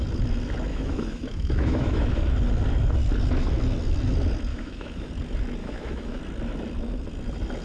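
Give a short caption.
A Yeti SB140 full-suspension mountain bike ridden along a trail: a steady loud rumble of tyres over dirt and rock, with rattling from the bike, dipping briefly a few times.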